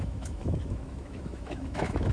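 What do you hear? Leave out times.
Low steady rumble of a parked team coach's engine running, with irregular knocks and scuffs from people walking past carrying bags, boxes and a wheeled cooler.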